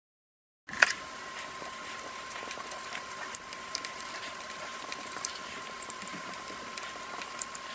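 Silence, then about a second in a click and faint room noise with a thin steady whine, over which a felt-tip marker scratches quickly across paper in repeated writing strokes.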